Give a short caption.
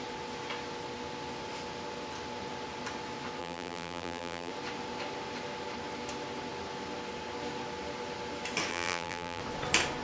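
Steady hum from an unseen machine, with scattered light clicks and knocks of plywood parts and metal bolts being handled and fitted together by hand.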